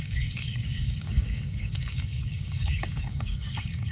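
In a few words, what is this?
chewing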